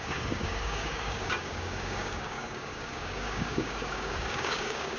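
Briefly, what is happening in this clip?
Jeep Gladiator on 40-inch tyres crawling slowly over rocks: a low engine rumble under wind buffeting the microphone.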